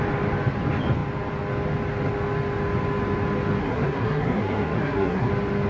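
A 117-series electric train's traction motors humming steadily at speed, with wheels rumbling on the rails, heard from inside the passenger car.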